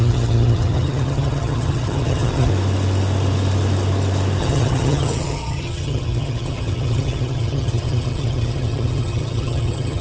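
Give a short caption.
Truck-mounted borewell drilling rig's diesel engine running steadily with a deep, even drone.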